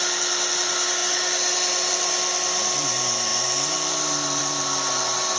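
Vintage Siemens hairdryer running steadily, its fan motor whirring with an airy hiss, and a single click near the end.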